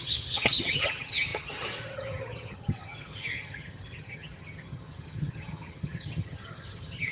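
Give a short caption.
Outdoor pond-side ambience: birds chirping, with a run of quickly repeated high chirps early on, scattered sharp clicks and knocks, and faint voices.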